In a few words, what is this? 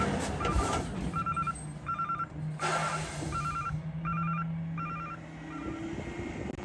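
garbage truck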